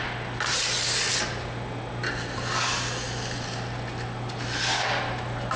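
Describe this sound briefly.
Steel drywall finishing trowel and taping knife scraping wet joint compound across a ceiling seam in a thin skim coat.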